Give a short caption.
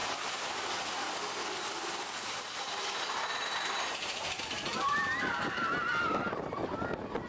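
Mine-train roller coaster running with a steady rushing noise.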